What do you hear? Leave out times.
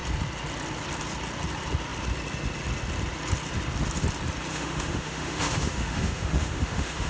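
Wind buffeting the microphone of a moving motorcycle, with a small motorcycle engine running steadily underneath.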